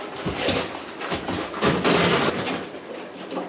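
A portable generator, not running, being wheeled out through a doorway onto gravel: its wheels roll and crunch, with a louder scrape about one and a half seconds in.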